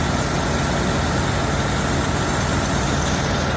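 Detroit Diesel Series 60 inline-six diesel truck engine running steadily at idle, loud and even, on a freshly replaced turbocharger. A high hiss above it thins out near the end.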